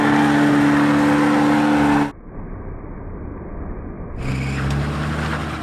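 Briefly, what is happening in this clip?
Mitsubishi Pajero 4x4 engines revving hard under load on muddy off-road climbs, in a run of short clips cut together.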